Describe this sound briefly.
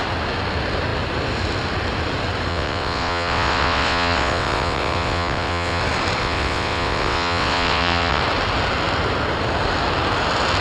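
RS-25 liquid-hydrogen/liquid-oxygen rocket engine firing steadily during a long-duration hot-fire test.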